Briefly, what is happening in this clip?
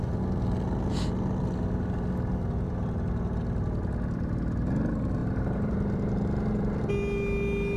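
ATV engine (CFMoto CForce 1000 V-twin) running steadily under way.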